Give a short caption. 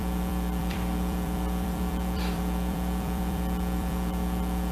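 Steady electrical mains hum: a low drone with a stack of steady higher tones above it, from the amplified sound system.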